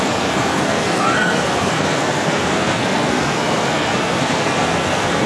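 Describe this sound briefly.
Steady rushing of flowing water, with a few brief, high chirps that rise quickly in pitch.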